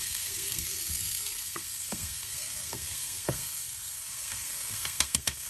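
Sliced bell peppers and onion sizzling steadily in a hot frying pan as they are tipped in and stirred with a wooden spoon. A few knocks come in the first half, and a quick cluster of sharp clicks a little after five seconds.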